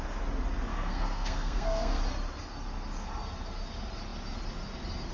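Outdoor city street ambience: a steady low rumble of traffic that softens about two seconds in.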